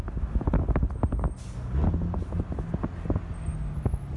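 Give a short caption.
Mercedes-Benz MB 1313 truck with a swapped-in 1518 diesel engine and a straight exhaust, accelerating hard as the driver puts his foot down, heard from a following car.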